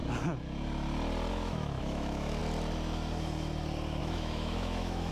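Loncin LX300 enduro motorcycle's single-cylinder engine running under throttle while being ridden. Its note climbs, drops sharply about one and a half seconds in, then pulls on fairly steadily.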